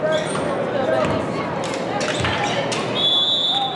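Crowd chatter in a gymnasium with a volleyball bouncing on the hardwood floor, then a referee's whistle, one short steady blast near the end, signalling the serve.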